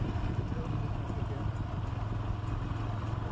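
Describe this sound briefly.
Motorcycle engine running steadily while riding, with wind noise over the microphone.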